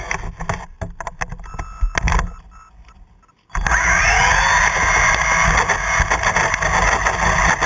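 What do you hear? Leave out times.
Onboard sound of a radio-controlled car driving fast on tarmac: its motor's whine rises and falls with the throttle over loud road and wind noise.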